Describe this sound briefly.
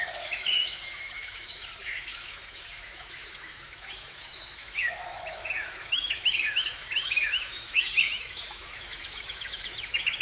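Wild birds chirping and twittering in natural ambience.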